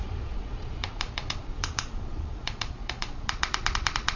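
Plastic button clicks as arrow keys are pressed again and again to step the highlight across an on-screen keyboard: scattered single presses, then a quick run of clicks near the end.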